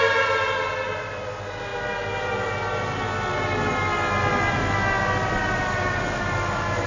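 Federal Signal Thunderbolt 1000T civil defense siren winding down at the end of its steady alert signal: its tone falls slowly in pitch. It drops in loudness about one and a half seconds in, then carries on lower and quieter.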